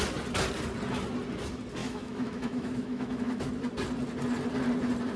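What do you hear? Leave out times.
San Francisco tram running on its rails.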